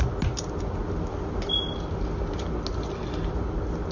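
Spoon scooping mayonnaise and tapping against a plastic bowl: one sharp knock about half a second in, then a few faint clicks, over a low steady hum.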